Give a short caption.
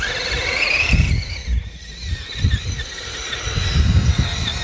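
Electric motors and gear drives of scale RC 4x4 crawler trucks whining as they churn through snow, the pitch wavering up and down with the throttle.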